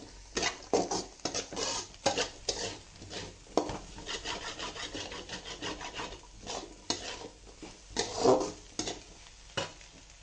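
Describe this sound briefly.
A steel spatula scraping and knocking against a hammered aluminium kadai as chopped carrots and green beans are stir-fried, over a low sizzle.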